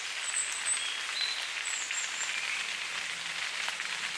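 Steady rain falling on leaves and the forest floor, with individual drops ticking close by. A few short high chirps sound over it.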